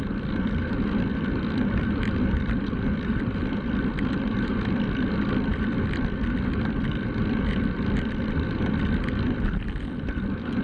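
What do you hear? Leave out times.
Wind rushing over the microphone of a handlebar-mounted action camera on a moving road bike, with tyre noise on asphalt, loud and steady.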